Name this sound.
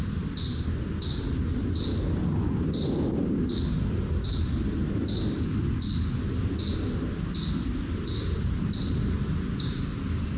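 animal call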